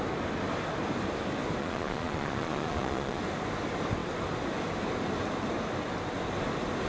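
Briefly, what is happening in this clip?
Steady rushing of wind and sea water, heard from the deck of a ship under way.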